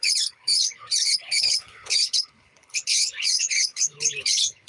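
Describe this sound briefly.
Lovebirds chattering in an aviary: quick, high-pitched chirps in clusters, with short breaks.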